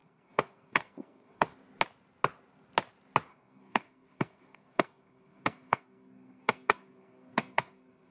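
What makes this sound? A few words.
chopping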